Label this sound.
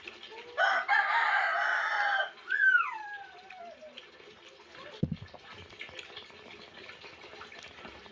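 rooster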